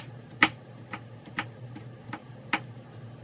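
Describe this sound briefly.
A chef's knife chopping an onion on a wooden cutting board: a series of sharp knocks as the blade strikes the board.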